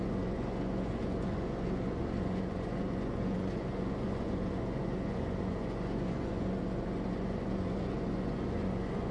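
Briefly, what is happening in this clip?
TroyBilt riding lawn mower engine running steadily under load while the mower drives and cuts grass.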